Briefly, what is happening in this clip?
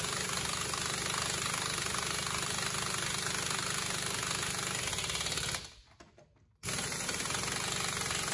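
Pneumatic impact wrench hammering on the lug nuts of a heavy truck's front wheel.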